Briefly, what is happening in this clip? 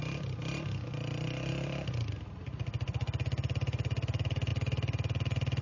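Brand-new Honda CG125's single-cylinder four-stroke engine running at idle, heard close to the exhaust muffler.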